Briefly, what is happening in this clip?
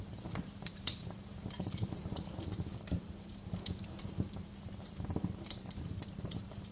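Wood fire crackling in a fireplace: irregular pops and snaps from the burning logs over a low, steady rumble.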